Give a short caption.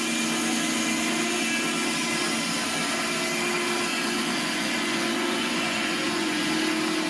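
Circle sawmill's large circular blade spinning.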